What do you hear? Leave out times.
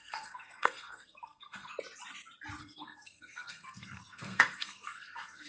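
Metal spoon scraping inside an opened tin can, scooping out wet canned fish, with irregular clicks and scrapes.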